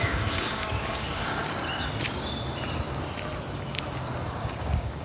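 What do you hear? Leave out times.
Woodland birds singing: many short, high chirps and whistled phrases from several birds, over faint outdoor hiss.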